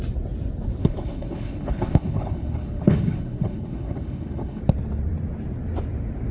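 A football kicked and touched by a boot on artificial turf: a few sharp thuds, the two loudest about one and a half and two and a half seconds in, with lighter taps between, over a steady low rumble.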